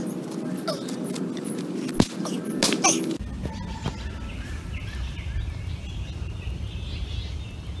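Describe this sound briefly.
Heavy hammer blows striking a large stone to break it up: seven sharp cracks.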